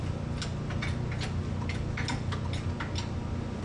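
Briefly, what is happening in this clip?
Metal clinks and knocks of hand tools working the rear shock spring adjusters on a Polaris HighLifter 850 ATV: scattered sharp clicks in bunches.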